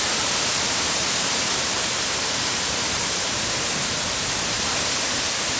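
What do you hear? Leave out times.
Rough sea breaking on a rocky shore: a loud, steady rush of surf and water noise in which no single wave stands out.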